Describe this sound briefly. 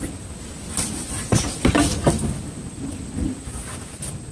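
Wooden tripod poles knocking as the stand is taken apart.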